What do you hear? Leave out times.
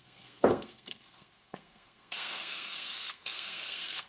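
Metal plates handled and knocked on a wooden workbench.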